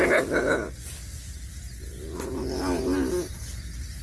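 A dog whining twice in short, wavering whimpers, one at the start and one about two and a half seconds in, over a steady low rumble.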